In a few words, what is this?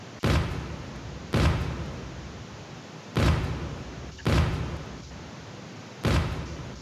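kick drum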